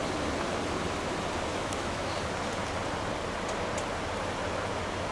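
Rushing river water: a steady, even wash of flowing current.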